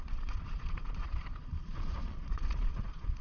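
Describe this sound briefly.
Mountain bike being ridden on a dirt trail: wind rumbling on the camera's microphone over tyre noise, with frequent small knocks and rattles from the bike going over bumps.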